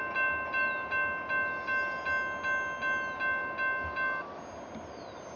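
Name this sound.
crossing bell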